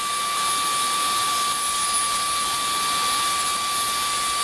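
Table saw running steadily at speed with a constant high whine over a hiss while a strip of 12 mm plywood is ripped along the fence.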